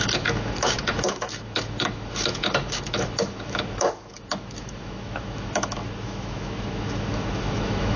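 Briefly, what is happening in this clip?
Ratchet wrench with a 10 mm socket clicking in short, irregular runs as it works a screw loose, with the odd knock of the tool against metal.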